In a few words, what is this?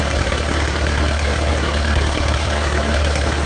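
diesel engine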